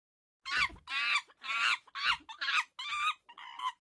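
A chicken clucking and cackling: about seven short, high calls in quick succession, each falling in pitch at its end.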